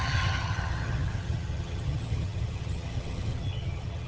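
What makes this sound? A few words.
breathing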